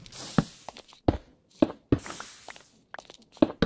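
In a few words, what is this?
knocks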